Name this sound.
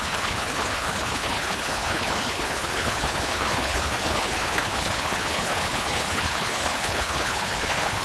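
stream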